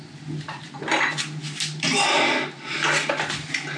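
Iron plates of a plate-loaded dumbbell clinking against each other as it is rowed up and down, with several hard breaths from the effort.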